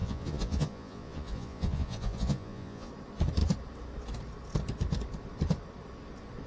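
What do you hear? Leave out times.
Computer keyboard being typed on, irregular keystrokes with low thumps coming through the desk, over a steady background hum.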